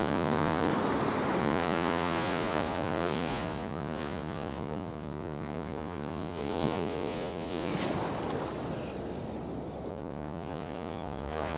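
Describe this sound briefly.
Surf breaking and washing in over the shallows.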